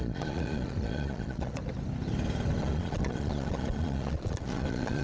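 Street noise in a busy market lane: the steady low rumble of a motor vehicle running, with scattered clicks and clatter.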